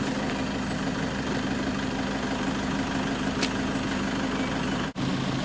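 A vehicle engine idling steadily. The sound drops out for an instant about four and a half seconds in.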